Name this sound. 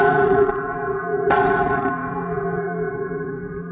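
church bell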